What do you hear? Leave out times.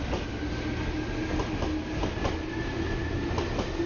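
Seibu 2000-series electric train pulling out and accelerating away.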